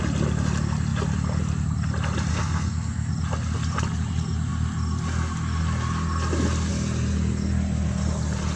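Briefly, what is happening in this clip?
Water sloshing and splashing as someone wades through a shallow muddy channel and scoops with a woven bamboo fishing basket. A steady low motor-like hum runs underneath throughout and is the loudest sound.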